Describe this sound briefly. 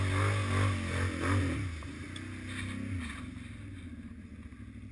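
Can-Am Renegade 800R ATV's Rotax V-twin engine held at high revs as the quad churns through deep mud and water.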